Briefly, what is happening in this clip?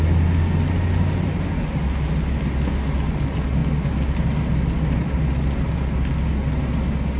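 Mazda MX-5 Miata 1.8's four-cylinder engine running steadily on the move, heard from inside the cabin, with the hiss of tyres on a rain-soaked road.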